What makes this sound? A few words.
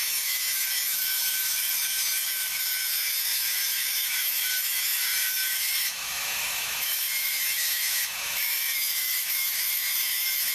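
angle grinder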